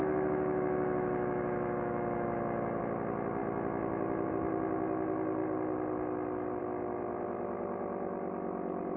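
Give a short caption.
Dual-rotor electric air raid siren winding down after a short test run, its wailing tone falling slowly and steadily in pitch and fading as the rotors coast down.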